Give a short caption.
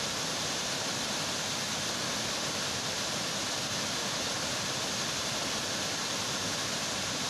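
Burney Falls, a tall waterfall pouring in several streams into its plunge pool, makes a steady, unbroken rush of falling water.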